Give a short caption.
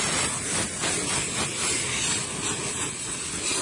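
Many hand-held saites, gunpowder-packed cardboard-tube rockets, hissing at once as they spray sparks: a loud, continuous hiss broken by frequent sharp cracks.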